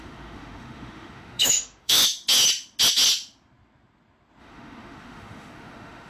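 Black francolin calling: a loud series of four or five harsh, grating notes over about two seconds, the last two running together, over a steady background hum.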